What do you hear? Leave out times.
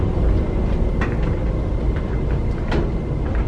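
Steady low machine rumble in a ship's engine-room space, slowly fading.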